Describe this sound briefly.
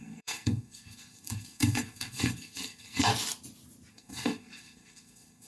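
Kitchen knife cutting through a peeled onion and knocking onto a thin plastic cutting board: a string of crunching cuts and sharp taps at uneven intervals.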